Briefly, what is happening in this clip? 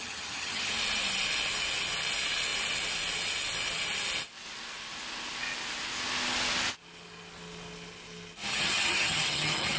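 Angle grinder with a diamond disc cutting and grinding the edge of a black granite slab: a high, hissing grind over the motor's hum, in several long stretches with short pauses between.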